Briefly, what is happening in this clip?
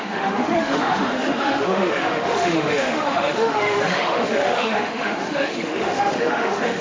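Many people talking at once: a steady hubbub of overlapping conversation with no single voice standing out.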